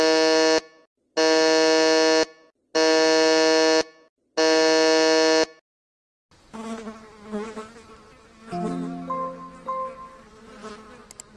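Electric buzzer sounding four times, each buzz about a second long at the same steady pitch, evenly spaced. After a short silence comes a quieter, irregular sound with shifting tones.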